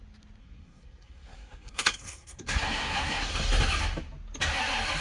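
1967 Mercury Cougar's V8 started in park with its neutral safety switch disconnected and bypassed by a jumper wire: it cranks about two and a half seconds in, catches easily and settles into steady running.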